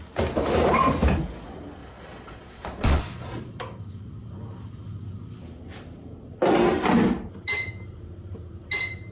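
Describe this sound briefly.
Kitchen handling sounds: a refrigerator door and drawers opening, clunks and the rustle of a plastic freezer bag.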